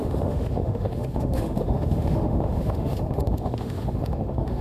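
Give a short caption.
Wind buffeting a phone's microphone on a kayak's bow, a loud, dense rumble with faint splashes of water against the hull.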